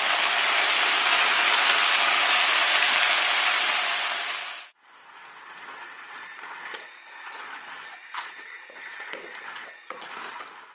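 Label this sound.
frying sauce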